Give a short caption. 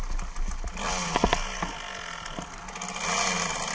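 1999 Kawasaki KDX220R's two-stroke single-cylinder engine running under way, revving up and falling back several times, heard muffled through a sealed camera case.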